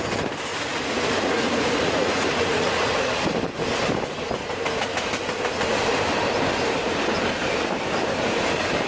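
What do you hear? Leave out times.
CN double-stack intermodal train's container well cars rolling past.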